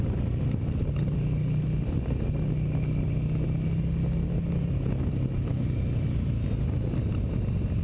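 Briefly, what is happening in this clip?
Motorcycle engine heard close up from the bike itself under hard riding. The pitch holds fairly steady for a long stretch.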